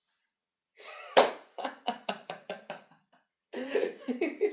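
A man's acted, exaggerated laughter: a sudden loud burst about a second in, breaking into a quick string of 'ha' pulses, then a second run of laughter near the end.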